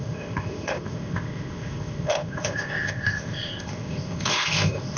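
Screwdriver working the screws of a Kawasaki TD40 brush cutter's carburetor to take it off: scattered light metallic clicks, with a short louder rasp about four and a half seconds in.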